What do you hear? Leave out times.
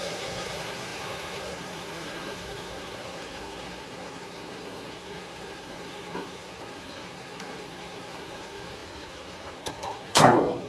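Toyota Corolla Grande's four-cylinder VVT-i engine started just after an oil change, catching at once and settling into a steady idle.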